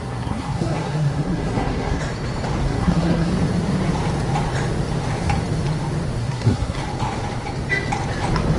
Vissershaven, Den Haag, Nederland - Wind blowing through 'The Hague Beach Stadium'
A stormy wind blowing through a deserted Beach Stadium in Scheveningen. The sound was more spectacular and diverse on a few other spots but I don't have the right equipment for that kind of wind.
Binaural recording.
11 July, ~21:00